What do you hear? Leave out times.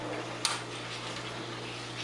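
Metal tongs and spatula stirring chicken, onions and bell peppers in a nonstick skillet. They scrape the pan, with a few sharp clacks of metal on the pan.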